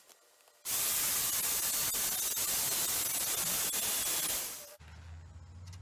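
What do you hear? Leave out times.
Jigsaw fitted with a scroll blade cutting through half-inch MDF along a curved letter outline.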